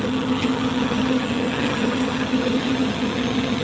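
Caterpillar 320C hydraulic excavator's diesel engine running steadily while it swings its boom and bucket, a constant drone with a steady hum over a low rumble.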